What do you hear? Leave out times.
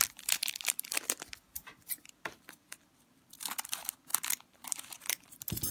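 Upper Deck Portfolio hockey card pack being torn open, its wrapper crinkling and tearing in three spells of crackling.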